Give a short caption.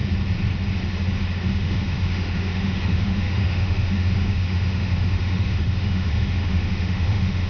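1989 Sea Swirl Tahoe's engine running steadily under way, heard on board with wind and water noise.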